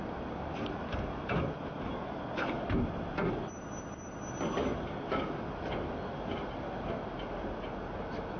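An electric train approaching in the distance: a steady low rumble with a run of irregular knocks and clacks, loudest about two and a half seconds in.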